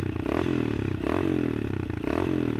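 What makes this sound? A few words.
motorcycle engine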